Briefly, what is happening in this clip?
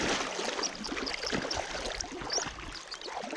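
Flowing water splashing and rushing, a steady dense noise full of small crackles.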